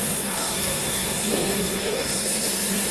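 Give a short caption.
YD2513-R UV flatbed printer running.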